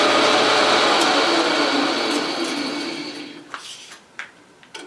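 Logan metal lathe running with its motor hum and spindle noise, then switched off and winding down to quiet over about four seconds. A few sharp light clicks and knocks follow.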